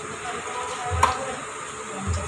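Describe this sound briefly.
Kitchen tap running into a stainless steel sink as rubber-gloved hands wash under the stream, with splashing and short knocks against the sink.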